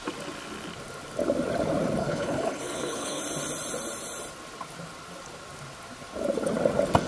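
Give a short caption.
Scuba diver breathing through a regulator underwater.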